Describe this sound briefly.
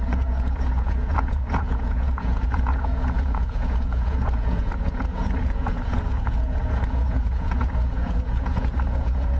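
Engine of an off-road side-by-side running steadily as it drives a trail, heard as a continuous low drone with small knocks and rattles.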